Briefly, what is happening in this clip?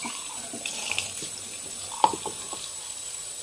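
Homemade slime squeezed and kneaded in the hands: irregular wet squelching, with a couple of sharp clicks.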